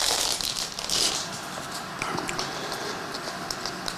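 Plastic wrapper of a trading-card pack being torn open and crinkled, loudest in the first second or so, then faint scattered clicks as the cards are handled.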